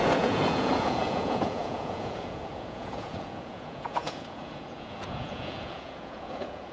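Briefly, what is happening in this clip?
Two coupled Siemens Desiro diesel multiple units passing close by.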